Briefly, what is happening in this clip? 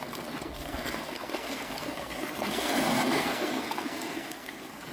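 Shallow sea water lapping and trickling among shore rocks, swelling and fading as small waves wash in, with one louder wash late on.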